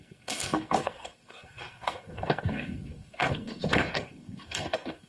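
Thin wooden pieces of a scale-model boat-building jig knocking and clattering against a wooden workbench as the assembly is turned right side up: a string of separate light knocks, the loudest about three and a half seconds in.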